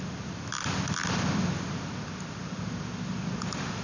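A few short, quiet clicks from someone working a computer: two close pairs about a second in and a fainter couple near the end, over a faint low hum.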